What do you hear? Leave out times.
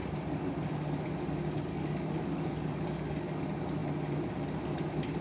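Miele W 2597 front-loading washing machine in its intermediate spin: the motor and drum run steadily at speed, a constant low hum with a steady tone.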